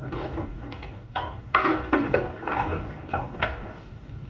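Cordless electric ratchet run in a series of short bursts, spinning out the bolts on an exhaust pipe flange.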